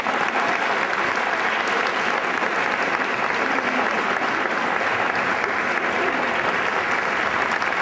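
Audience applauding, many hands clapping, breaking out suddenly and holding steady.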